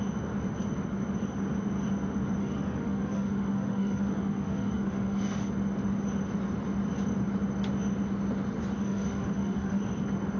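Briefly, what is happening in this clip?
Cabin running noise of an E5 series Shinkansen: a steady rush and rumble with a constant low hum and a thin, steady high whine, with a few faint clicks.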